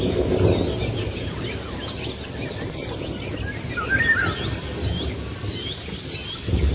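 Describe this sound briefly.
Several small birds chirping and calling, with a few louder, lower calls scattered through, over a low rumbling background noise.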